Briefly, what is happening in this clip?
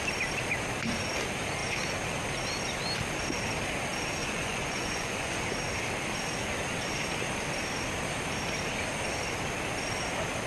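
Sharp chopping strikes of a hand tool against the base and roots of a tree stump being grubbed out.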